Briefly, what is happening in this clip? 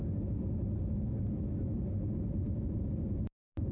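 Steady jet airliner cabin noise during the climb after takeoff: engine and airflow noise heard through the cabin, low and even, with a faint steady hum.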